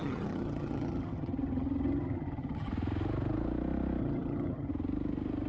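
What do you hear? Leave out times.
Honda 450 four-stroke enduro bike engine running under load, revving up and down as the bike works along deep muddy ruts. Clatter and an occasional sharp knock come from the bike bouncing through the ruts.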